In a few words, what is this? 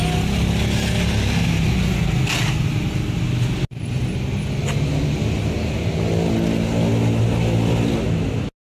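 motorcycle engine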